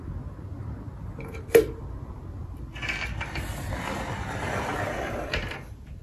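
A caulking spatula dragged along a fresh bead of caulk where the glass meets the steel door frame, a rough scraping that lasts about three seconds from about two and a half seconds in. A single sharp click comes about one and a half seconds in.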